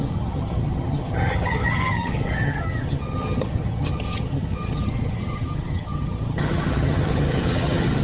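A rooster crowing faintly once, about one and a half seconds in, over a steady low rumble.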